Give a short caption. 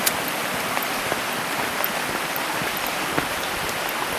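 Stream water running steadily, with a few faint clicks scattered through it.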